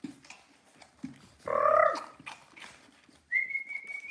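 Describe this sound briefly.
A person whistles one high note to call Dalmatian puppies.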